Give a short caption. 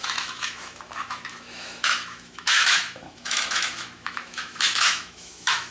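Irregular clicking and clattering of small plastic HO slot cars and track as they are handled and nudged along the track, over a faint steady low hum.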